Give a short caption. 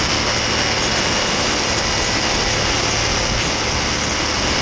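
A paramotor's engine and propeller running steadily in flight, a constant drone with wind rushing past.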